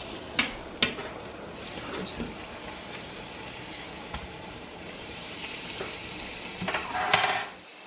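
Chicken breasts frying in a non-stick pan with a steady sizzle. A utensil clicks sharply against the pan twice in the first second as the pieces are turned, and a louder, noisier burst comes near the end.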